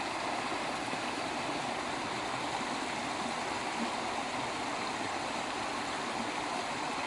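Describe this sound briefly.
Steady rushing of a small creek flowing over rocks.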